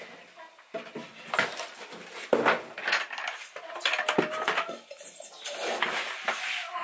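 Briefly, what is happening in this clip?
Mixed grain poured into a clear plastic storage-box chicken feeder, seed rattling onto the plastic in several pours with short pauses between.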